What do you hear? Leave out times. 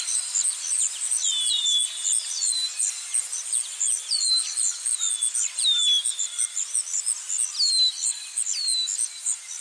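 Woodland nature ambience: a steady, high, rapidly pulsing insect trill.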